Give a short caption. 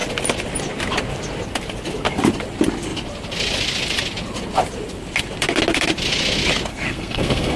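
Plastic handling noises from a cordless handheld vacuum's pleated filter and dust cup being taken apart and cleaned.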